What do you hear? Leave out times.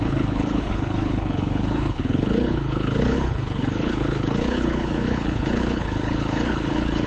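KTM dirt bike engine running continuously as the bike is ridden along singletrack, its pitch rising and falling with the throttle.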